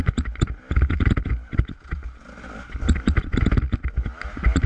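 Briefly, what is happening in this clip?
Off-road motorcycle ridden hard over a rocky trail.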